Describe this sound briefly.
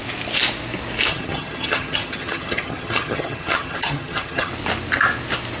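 Close-up chewing of a mouthful of leafy green salad: faint, irregular crunches and wet mouth clicks.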